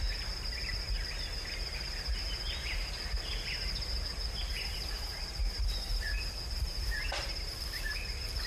N Coast Rd, Sapapalii, Samoa - Village morning
July 2000